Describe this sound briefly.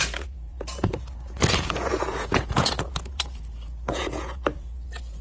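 Handling noise from pliers and scrap appliance parts on a workbench.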